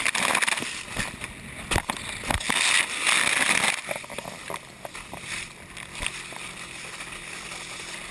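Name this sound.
water spray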